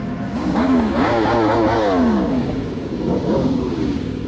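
Sport motorcycle engine revving hard, its pitch climbing and dropping several times in quick succession, then falling away for about a second as the bike slows, followed by one more short rev near the end.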